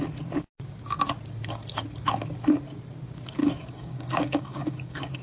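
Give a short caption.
Close-miked chewing of a soft, creamy dessert: sticky, wet mouth clicks and smacks over a steady low hum, breaking off into brief silences several times.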